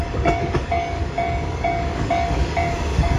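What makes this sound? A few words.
level crossing bell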